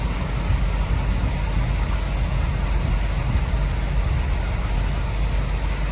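High, fast stream rushing over shallow rapids: a steady, unbroken rush of water with a strong low rumble.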